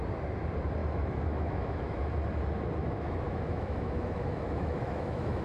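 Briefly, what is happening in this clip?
Coupled E5-series and E6-series Shinkansen trainset moving past along the platform: a steady rumble and rush of wheels and air, growing slightly louder, echoing in the underground station.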